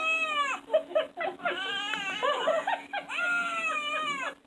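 Dog head-tilt sound clip played through a small Bluetooth speaker: high, whiny, whimper-like cries that rise and then fall in pitch, two longer ones with short choppy squeaks between them.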